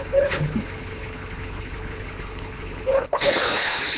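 Telehandler engine idling steadily, with a few light knocks near the start; about three seconds in, a cordless drill runs in one loud burst of about a second, driving a screw into the steel-stud form.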